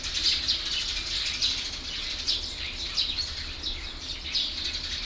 永惠廟, 壯圍鄉古亭村 - In the temple plaza
In the temple plaza, Traffic Sound, Birdsong
Zoom H6 MS+ Rode NT4